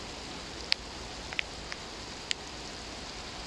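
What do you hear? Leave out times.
Light rain falling, a steady soft patter with scattered ticks of single drops.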